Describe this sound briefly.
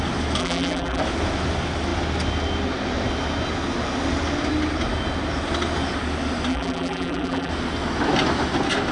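Volvo 210B excavator's diesel engine and hydraulics running steadily, the engine note shifting as the machine works.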